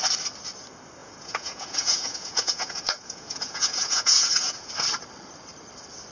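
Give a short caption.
Nylon holster-style sheath rustling and scraping in the hands as a pistol-shaped folding knife is drawn out of it, in several short bursts.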